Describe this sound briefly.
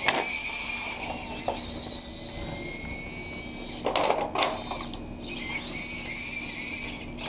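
High-pitched whine of a small robot's electric gear motors and hobby servos as it drives and works its arm. The whine cuts out and starts again a few times, with a few sharp clicks.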